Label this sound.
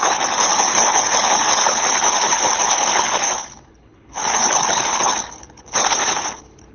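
metal tacks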